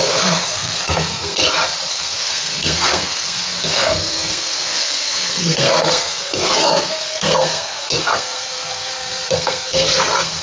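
Okra masala frying in a metal wok: a steady sizzle, with a spatula scraping and knocking against the pan at irregular moments as it is stirred.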